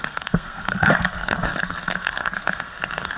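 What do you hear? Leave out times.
Falling waterfall water splashing directly onto the camera, heard close up as a noisy wash with many small droplet hits.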